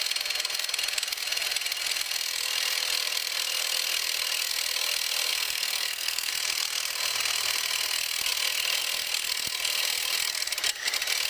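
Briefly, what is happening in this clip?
Reciprocating saw with a Diablo carbide-tooth blade cutting a hardened steel file: a steady, high-pitched grinding rasp of the blade stroking through the steel.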